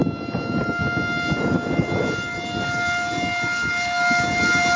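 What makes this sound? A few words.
RC plane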